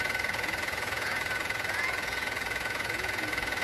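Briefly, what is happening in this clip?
Mahindra 475 DI tractor's four-cylinder diesel engine idling steadily, with a steady high whine running over it.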